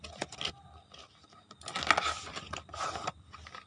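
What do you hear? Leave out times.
Plastic packaging and a cardboard box being handled and unwrapped.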